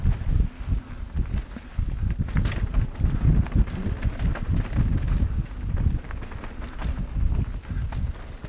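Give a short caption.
Mountain bike riding fast down a dirt singletrack: tyres rumbling over the dirt with quick irregular knocks and rattles of the bike over bumps, and wind buffeting the helmet-mounted microphone.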